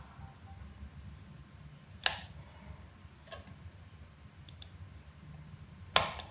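A handful of sharp, faint clicks at uneven intervals, the two loudest about two seconds in and near the end, over a faint steady low hum.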